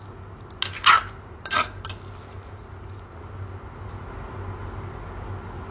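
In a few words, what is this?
spoon and mortar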